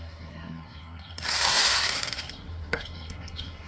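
Electric fillet knife running with a steady low hum as its reciprocating blades cut a white bass fillet. A brief rushing noise comes about one and a half seconds in, and a sharp click near the end.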